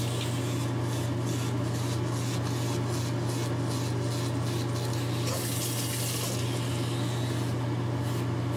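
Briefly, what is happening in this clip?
Gillette Fusion5 Power razor's battery-driven vibration motor humming steadily while the five blades scrape across stubble, shaving against the grain.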